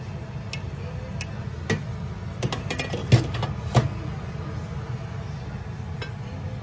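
Glass pot lid clinking and knocking against the pan as it is lifted off and set aside: a quick run of sharp clinks between about one and a half and three and a half seconds in, the loudest two near the end of that run. A steady low hum sits underneath.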